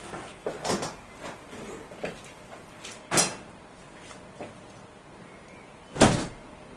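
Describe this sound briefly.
A run of light knocks and clicks.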